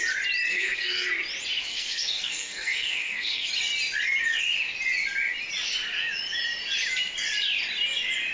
Crossroads, The Common, Cranleigh, UK - morning birdsong mid/side
Early morning birdsong in Cranleigh Surrey. Rode NT2 fig 8 Side and Rode NT1 mid recorded to macbook